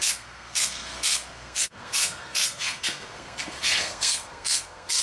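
Aerosol spray can sprayed in a rapid series of short spurts, roughly two a second, coating hair through a duct-tape stencil.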